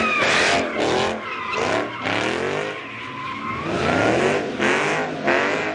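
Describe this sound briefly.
Car drifting and doing donuts: the engine is revved up again and again while the tires squeal in a long, wavering screech.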